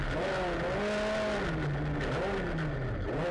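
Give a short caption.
Rally car engine heard from inside the cockpit at full stage pace, its pitch rising under acceleration and dropping back again and again through gear changes and corners.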